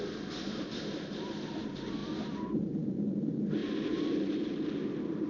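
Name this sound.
rumble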